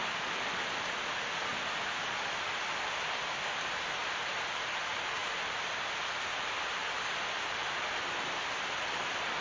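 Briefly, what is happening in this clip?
Very heavy rain pouring down steadily, an even hiss that never lets up.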